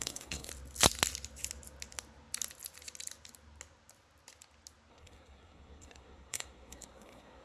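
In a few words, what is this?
card wrapper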